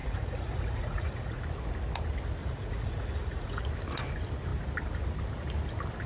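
Water of a shallow, rocky creek trickling and flowing steadily, with two sharp clicks about one and a half and three and a half seconds in.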